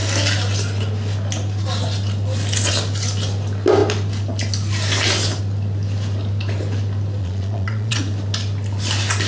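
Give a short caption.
Two people biting into and eating watermelon slices, with wet, crunchy biting and slurping throughout and a handful of sharp knocks. A steady low hum runs underneath.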